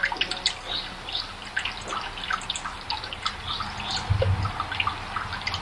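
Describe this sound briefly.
Small garden water fountain, its spout trickling into the basin: faint, irregular drips and splashes.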